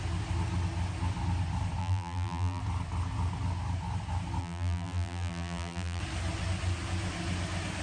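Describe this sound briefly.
Freshly built 403-cubic-inch LS V8 in a Trailblazer SS running steadily on its first start.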